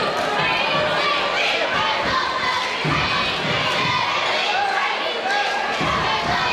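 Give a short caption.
A basketball being dribbled and bounced on a hardwood gym floor during game play, with a steady background of crowd voices in the gymnasium.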